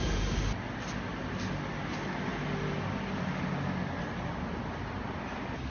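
City street traffic: vehicles passing with a steady hum. A heavy rumble and hiss cuts off about half a second in, and a low engine rumble swells near the end.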